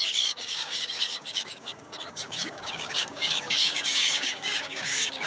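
A flock of gulls calling all at once, a dense chorus of shrill squealing cries, as they crowd and dive for food thrown on the water.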